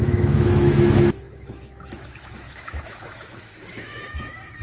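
A steady low hum cuts off abruptly about a second in. After it, small waves lap faintly on a pebble shore.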